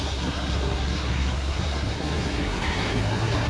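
Steady low outdoor rumble with a hiss over it, growing louder toward the end.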